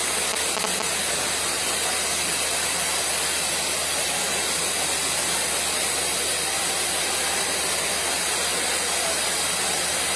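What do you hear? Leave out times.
Steam locomotive blowing off steam, a steady hiss of steam jetting from the front of the engine.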